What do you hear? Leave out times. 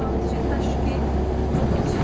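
Inside a SOR C 9.5 diesel bus on the move: the engine and driveline run under load, their pitch rising and falling several times with the changing speed.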